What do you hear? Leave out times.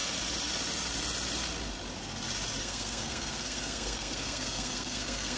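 Branson tractor's diesel engine running with the plug pulled from its exhaust manifold, exhaust blowing straight out of the open port to get round a clogged DPF filter.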